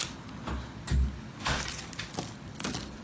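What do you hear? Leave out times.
Handling noise from a thick 1/0 gauge power cable being picked up and moved about on a stone countertop.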